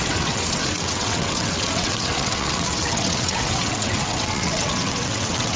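Ground-level splash-pad fountain jets spraying arcs of water onto wet concrete, a steady splashing.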